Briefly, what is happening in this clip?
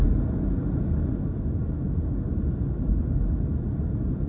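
Steady low road rumble of a car driving on a snow-covered road, heard from inside the cabin: tyre and engine noise.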